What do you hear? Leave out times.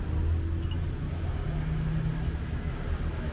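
Truck engine running, a steady low rumble.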